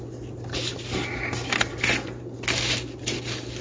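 Gloved hands handling a paper sanding disc and its cardboard packaging card on a wooden bench: a string of faint, brief rustles and scrapes, over a low steady hum.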